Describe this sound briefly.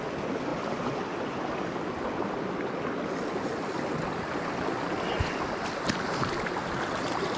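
Small freestone mountain creek rushing steadily over rocks and through riffles close by.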